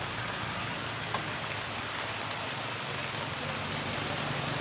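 Steady hiss of falling rain with a low background hum.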